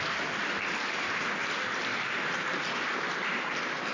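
Audience applauding and laughing.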